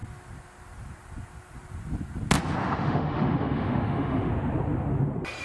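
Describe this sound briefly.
An explosion.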